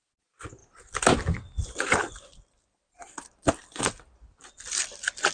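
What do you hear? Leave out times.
Tight plastic wrapping being torn and pulled off a package, crinkling and crackling.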